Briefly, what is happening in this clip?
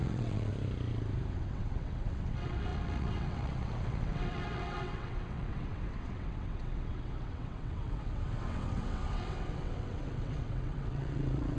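Steady urban traffic noise from motorbikes and cars, a continuous low rumble.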